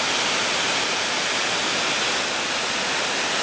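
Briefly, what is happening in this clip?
Steady rush of water running in a partly drained canal lock chamber, an even hiss-like roar without pauses.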